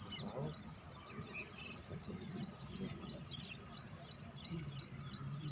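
Insects trilling in one high, unbroken, steady note, with small birds chirping repeatedly over it.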